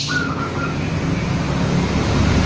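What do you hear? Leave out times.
Caged zebra doves (perkutut) calling.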